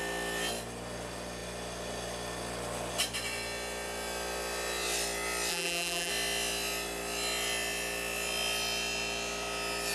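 A power tool's spinning abrasive disc rubbing along the flange of an engine oil pan, cleaning off old gasket material, with the motor running steadily. There is one sharp knock about three seconds in.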